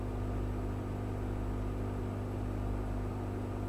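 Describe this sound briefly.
Aquarium pump running with a steady, even electric hum.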